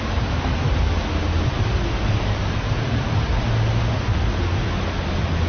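Steady rushing roar of a large waterfall and the river below it, with an uneven low rumble on the microphone that comes and goes.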